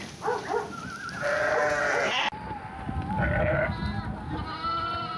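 Flock of sheep bleating, several calls overlapping one another.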